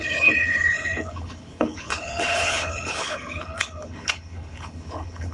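A cat meowing twice, each a long, drawn-out meow of a second or more, the second falling in pitch at its end. Short sharp clicks and smacks of eating by hand come between the meows.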